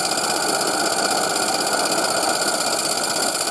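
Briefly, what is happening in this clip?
Maxitrak Allchin 3/4-inch live-steam model traction engine running steadily on a static run-in, its exhaust beats under the steady roar of its gas burner.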